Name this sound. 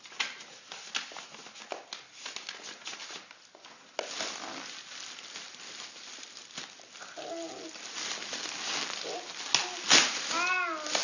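plastic bag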